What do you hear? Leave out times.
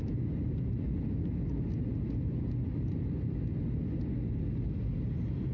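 Steady low rumble inside the cabin of a Boeing 737-800 in flight: its two CFM56-7 engines and the airflow over the airframe, with the flaps extended at low altitude on the approach.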